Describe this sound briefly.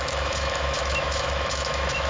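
Film projector running: a rapid, even mechanical clatter over a pulsing low hum.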